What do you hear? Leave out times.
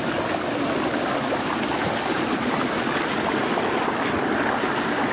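Mountain stream rushing over boulders and small cascades, heard close to the water's surface as a steady rush.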